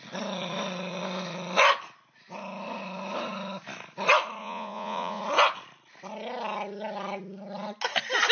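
Small dog growling in long, steady growls, broken by three short sharp barks about one and a half, four and five seconds in, with a rougher, louder stretch of growling near the end.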